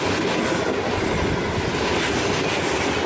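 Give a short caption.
Loaded freight train of covered hopper wagons rolling past at close range: a steady rumble with a fast, continuous clatter of wheels clicking over the rail joints.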